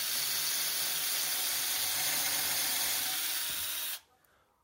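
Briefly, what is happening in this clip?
Power drill boring a pilot hole in a pine board.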